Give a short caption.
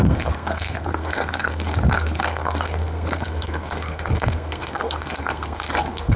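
A goat biting and chewing ripe jackfruit flesh: steady close-up crunching and wet munching, with a handful of louder low thumps scattered through.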